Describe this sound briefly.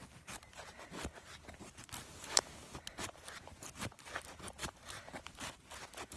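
Knife blade shaving thin curls off a split stick of wood to make a feather stick: a run of faint, short scraping strokes.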